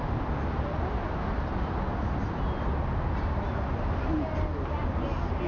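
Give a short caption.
Loud, steady road traffic noise from a busy multi-lane road, with a deep rumble, and faint snatches of passers-by's voices.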